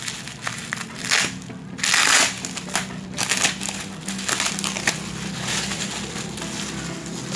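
Plastic bubble-wrap packaging crinkling and rustling as it is handled and unwrapped by hand, with two louder crackling bursts around one and a half seconds in.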